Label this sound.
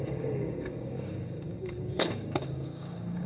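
plastic bottle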